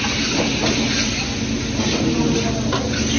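Restaurant din: a steady background hum and hiss with scattered light clinks and ticks of cutlery.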